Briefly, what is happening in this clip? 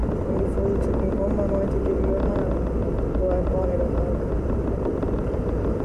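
Steady low road and engine noise inside a car, with faint, muffled voices of a conversation beneath it.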